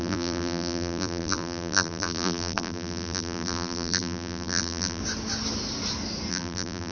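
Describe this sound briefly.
Colored pencil scratching faintly on kraft paper in short, irregular strokes as a portrait is shaded in.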